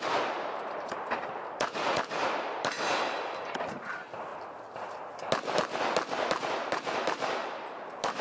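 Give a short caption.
Rapid handgun fire in quick pairs and strings.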